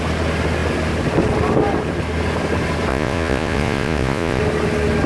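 Engine of a bamboo-outrigger motor boat running steadily while under way, a constant low hum. Wind on the microphone.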